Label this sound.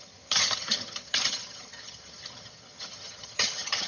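chopping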